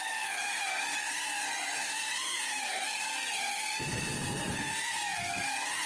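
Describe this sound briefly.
Small ducted FPV drone's brushless motors and propellers whining, the pitch wavering constantly up and down with the throttle.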